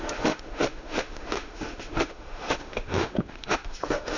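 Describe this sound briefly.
Biting and chewing packed shaved ice coated in passion fruit pulp: dense, rapid, irregular crunching.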